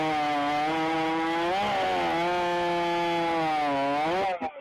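Gasoline chainsaw running at full throttle, sawing through a log in a timed competition cut. The engine pitch dips and comes back up twice, and the sound cuts off abruptly about four and a half seconds in.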